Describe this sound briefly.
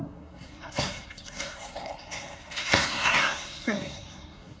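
Hot sweet vinegar brine poured into a glass jar of apricots.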